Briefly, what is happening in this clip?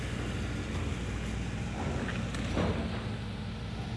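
Steady low rumble of a running engine or motor.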